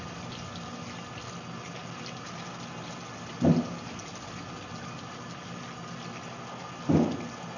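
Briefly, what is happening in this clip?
Tap water running steadily into a kitchen sink full of small green limes as they are rinsed by hand.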